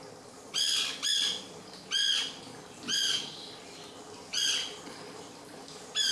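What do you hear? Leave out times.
White woodpecker calling.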